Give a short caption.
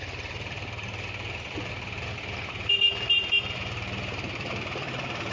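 A vehicle engine running steadily.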